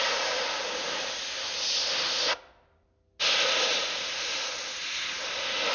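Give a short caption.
Airbrush spraying black ink.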